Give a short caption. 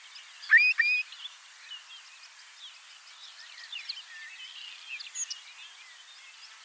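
Eurasian curlew calling.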